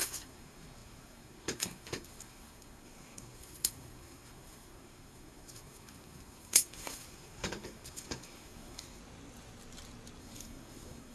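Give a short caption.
Bonsai pruning shears snipping twigs off a Korean hornbeam bonsai: a dozen or so sharp clicks at uneven intervals, a couple of them doubled.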